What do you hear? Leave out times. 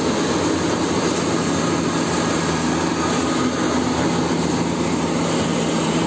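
Yanmar combine harvester running close by as it cuts standing rice: a loud, steady engine sound mixed with the noise of its cutting and threshing machinery.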